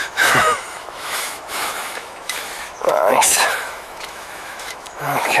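A man's breaths and sighs close to the microphone, three short ones a couple of seconds apart, the middle one partly voiced.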